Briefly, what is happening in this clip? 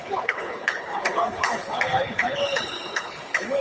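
Table tennis balls clicking off tables and rackets in an irregular stream of sharp ticks, from this table and neighbouring ones, in a large hall.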